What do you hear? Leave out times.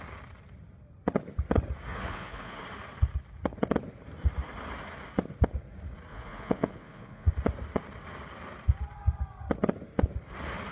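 Aerial fireworks display.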